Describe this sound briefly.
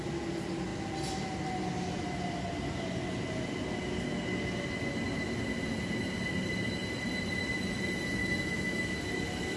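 Electric commuter train running at a station: a steady rumble of wheels on rail under steady whining tones.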